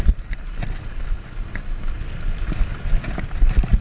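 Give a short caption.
Mountain bike riding fast down a dirt and gravel trail: tyres running over the loose surface, the bike rattling and knocking over bumps, with a low wind rumble on the microphone.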